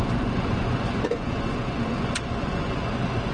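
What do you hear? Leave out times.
Boeing 737-300 taxiing, heard from inside the cockpit: a steady hum of its CFM56 turbofans at taxi power, with a few light clicks.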